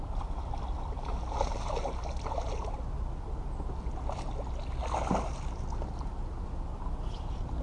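Water lapping against a small aluminium fishing boat, over a steady low wind rumble. Scattered short clicks and rattles come about half a second in and again midway, from the fishing rod and reel being worked.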